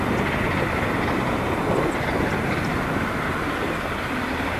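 Distant steam locomotive working a train, heard as a steady low rumble.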